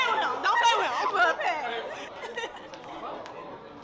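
Several people talking over one another in a crowded room, loud and close for about two seconds and then fading into quieter background chatter.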